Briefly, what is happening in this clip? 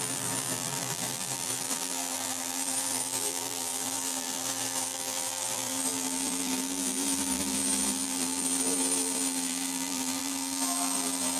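CNC drilling and milling machine for aluminium profiles at work: its spindle runs with a steady whine over a rushing noise while it machines the profile.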